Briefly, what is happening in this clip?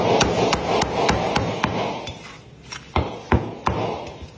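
A cleaver chopping roast bird on a thick wooden chopping block.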